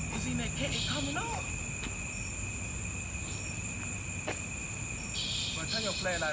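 Crickets trilling steadily, two high-pitched tones held throughout. Faint talking comes twice, and a single sharp click falls about four and a half seconds in.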